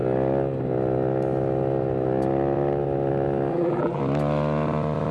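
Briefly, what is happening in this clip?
Honda street motorcycle engine revved hard for a wheelie.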